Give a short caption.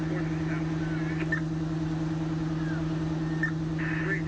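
Engines of parked fire apparatus running at a constant drone, with faint voices in the background.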